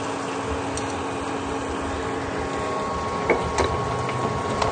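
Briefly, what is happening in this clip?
Thick tomato sauce bubbling and sizzling in a stainless steel frying pan over a steady hum.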